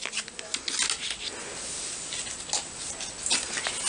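Foil ration pouches crinkling and rustling as they are handled on a table: faint crinkling with a few sharper crackles, one about a second in and another near three seconds.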